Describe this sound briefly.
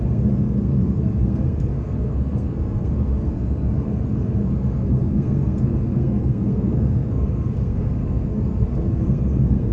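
Cabin noise of an Embraer E190-E2 taxiing: the steady low rumble of its Pratt & Whitney PW1900G geared turbofans at low thrust, heard through the fuselage.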